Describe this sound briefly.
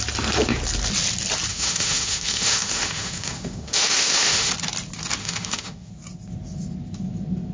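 Bubble wrap and plastic packaging crinkling and crackling as they are handled and pulled off a new camera body.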